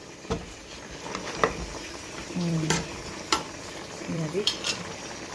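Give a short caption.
A metal spoon stirs pork in an aluminium pot, with scattered sharp clinks and scrapes against the pot's side over a steady sizzle. The meat is cooking in its own juices, with no oil or water added.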